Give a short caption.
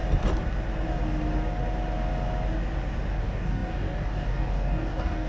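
Scania timber truck's engine and hydraulics running steadily to power its truck-mounted log crane.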